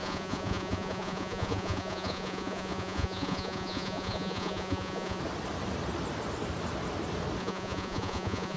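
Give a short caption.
Shallow mountain stream running over rocks, a steady rush of water.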